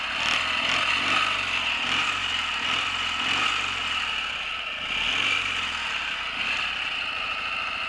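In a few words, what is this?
motorcycle engine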